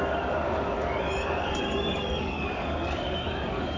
berlin, kottbusser tor
aftermath of the 1st of may demonstration, people gathering at kottbusser tor